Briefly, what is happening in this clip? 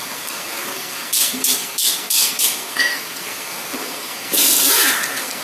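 Steel tools being handled on a cylinder boring machine.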